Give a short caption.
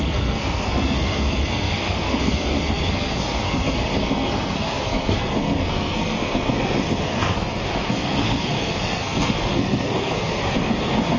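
Container freight train hauled by an EF210 electric locomotive passing through at speed, a steady loud rumble of many wagon wheels rolling along the rails.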